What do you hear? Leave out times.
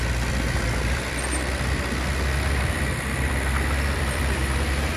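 Small Komatsu D20P crawler bulldozer's diesel engine running steadily at working speed while it pushes soil. The low engine drone holds throughout, its level and roughness shifting a few times.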